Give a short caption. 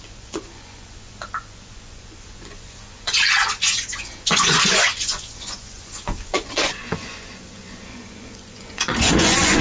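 Imperial 18 kg twin-tub washing machine being set up for a rinse: water pours into the wash tub after a few small handling knocks.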